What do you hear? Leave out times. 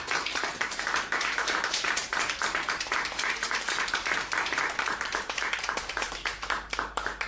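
A small audience clapping.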